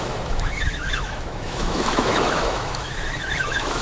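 Small waves washing and lapping onto a pebble beach, with wind buffeting the microphone.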